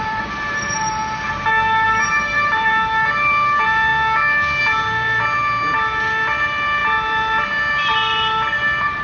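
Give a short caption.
Two-tone siren of police vans, quickly alternating a low and a high note over steady city traffic.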